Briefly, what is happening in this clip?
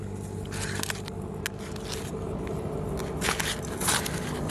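Hands scraping, squeezing and crumbling a flour-based bait mix in a steel bowl, giving many short gritty scrapes and crackles.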